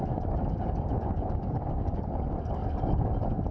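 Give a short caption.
Nissan GU Patrol's TD42 straight-six diesel engine running steadily as the 4WD drives a soft sand track, with wind rushing over the outside-mounted microphone.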